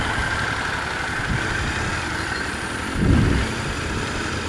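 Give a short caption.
Royal Enfield Continental GT 650 parallel-twin engine running at low speed in slow, stop-and-go traffic.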